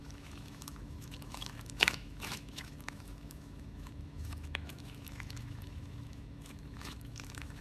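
Beaded slime being squeezed and stretched by hand, giving irregular sticky pops and crackles, with one louder pop about two seconds in.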